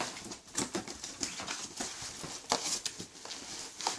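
Plastic wrapping crinkling and a cardboard shipping box being handled, with irregular rustles and clicks, as packed items are pulled out of the box.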